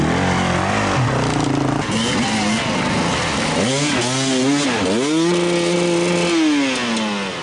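Enduro dirt bike engines revving hard in repeated bursts, then held at high revs and falling away near the end, as the bikes struggle bogged down in deep mud.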